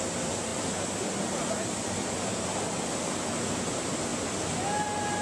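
Steady rush of water pouring across the surface of a standing-wave machine, with a single held tone rising above it about four and a half seconds in for about a second.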